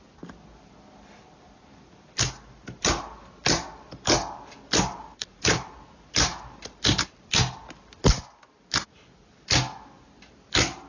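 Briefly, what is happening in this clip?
Thick, crumbly 'tofu dreg' slime squeezed between two hands, giving dense crackling squishes with many small clicks.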